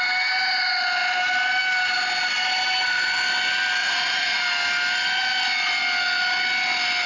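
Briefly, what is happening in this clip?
Homemade coaxial copter's two counter-rotating ducted propellers in flight, a steady high-pitched whine whose pitch wavers slightly as it holds and moves.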